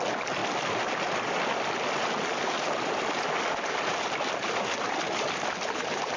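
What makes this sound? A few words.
flowing water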